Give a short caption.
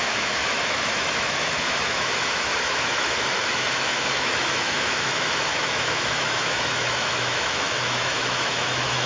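Water spilling over a low river dam and rushing through rocky rapids below, a steady even rush of falling water.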